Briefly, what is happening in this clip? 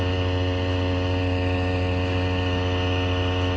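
Sican 52cc two-stroke outboard motor running at a steady speed under load as it drives a kayak across the water.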